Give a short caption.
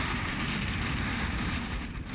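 Wind buffeting the microphone over the rush of water along a sailing yacht's hull as it sails in a strong breeze.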